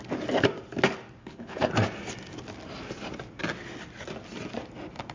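Packaging being handled: cardboard flaps and bubble wrap rustling and crinkling, with irregular light knocks of cardboard.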